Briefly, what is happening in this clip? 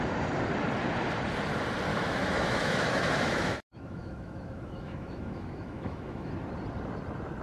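Surf breaking and washing up the beach with wind on the microphone.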